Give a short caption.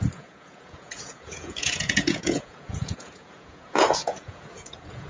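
Dry slate pencils being scraped clean with a small metal tool.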